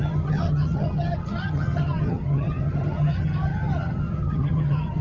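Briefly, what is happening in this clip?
A crowd of many people talking and calling out over one another, above a steady low rumble of idling car engines.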